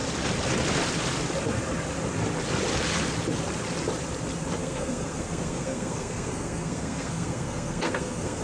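Boat engine running steadily under the rush of wind buffeting the microphone and the wash of choppy sea, with a brief click near the end.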